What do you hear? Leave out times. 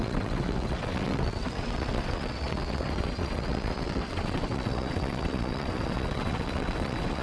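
3D Robotics Iris+ quadcopter's brushless motors and propellers whining in flight, heard from the onboard camera with heavy wind noise on the microphone.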